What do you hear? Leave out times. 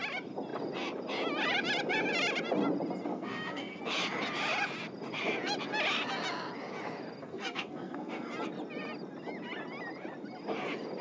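A flock of little corellas calling.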